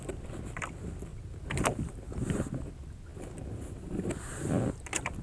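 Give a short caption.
Water lapping faintly against a small fishing boat's hull.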